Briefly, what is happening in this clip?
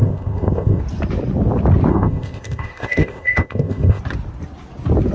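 Rustling and scraping handling noise from a phone rubbing against a dress as it is carried while walking, with scattered knocks.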